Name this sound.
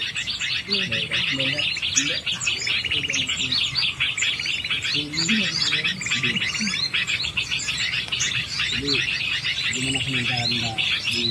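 bird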